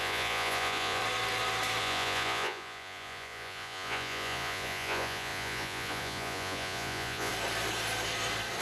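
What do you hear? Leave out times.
Hitachi crawler excavator's diesel engine working under load, with crackling and snapping of wood and fronds as it pushes over and uproots an oil palm tree.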